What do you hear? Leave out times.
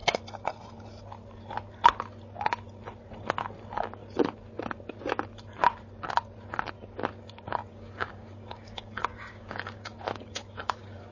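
Crunching and chewing of a baked clay pot, close to the mic.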